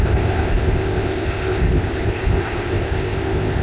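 Wind rumbling and buffeting on the microphone at the shore, with a steady low hum underneath.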